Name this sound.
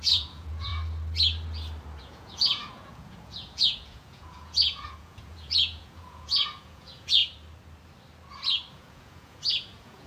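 bird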